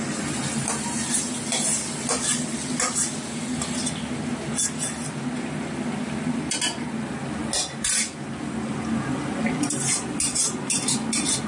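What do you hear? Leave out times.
Metal spoon scraping and clinking irregularly against a stainless-steel wok as spice paste is scraped out into hot oil.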